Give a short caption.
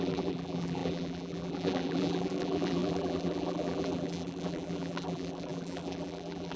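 Street traffic of trams and horse-drawn drays: a heavy, steady rumble of trams running on their rails.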